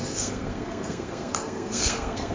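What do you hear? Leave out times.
Close-miked eating: wet chewing with scattered mouth clicks and smacks, along with fingers mixing fried rice and chili chicken on a plate.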